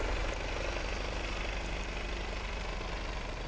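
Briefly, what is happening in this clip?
Mercedes-Benz Actros 1843 tractor unit's diesel engine idling steadily.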